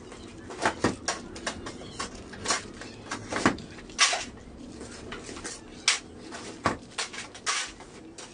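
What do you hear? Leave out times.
Scattered, irregular clicks, taps and paper rustles from handling pleated paper cupcake liners and a metal spatula against an aluminium baking tray, as sliced macaroons are lifted out and set into the liners.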